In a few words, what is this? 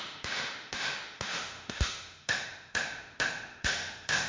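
mallet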